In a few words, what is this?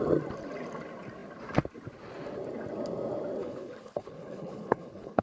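water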